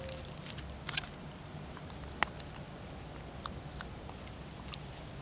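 A puppy chewing and gnawing, making scattered small crunching clicks, with a sharper click about a second in and another about two seconds in.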